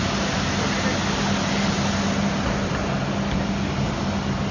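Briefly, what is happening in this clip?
Jet airliner cabin noise.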